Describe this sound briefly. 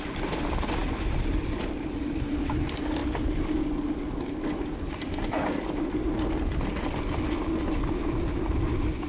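Mountain bike riding down a dirt trail, heard from a chest-mounted GoPro: steady rolling noise from the tyres, low wind rumble on the microphone that swells as the speed picks up, and scattered knocks and rattles from the bike over bumps.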